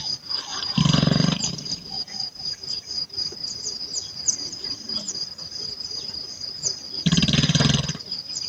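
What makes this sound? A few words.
lion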